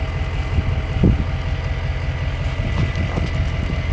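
Truck engine idling steadily, with one brief low thump about a second in.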